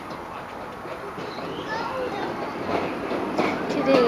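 Steady outdoor background rumble with faint distant voices.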